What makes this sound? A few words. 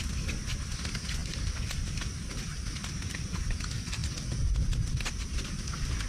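campfire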